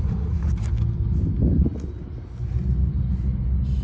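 An off-road Jeep engine running steadily at a constant speed, a low hum. A couple of light clicks come in the first two seconds.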